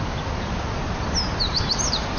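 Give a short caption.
A small songbird singing one phrase: a run of quick, high, down-slurred notes.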